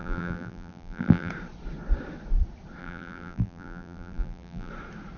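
A person breathing close to the microphone: short, even nasal breaths about once a second, with a couple of faint knocks.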